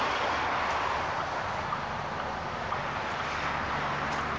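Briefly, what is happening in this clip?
Pickup truck engine idling steadily, under a constant hiss of highway traffic.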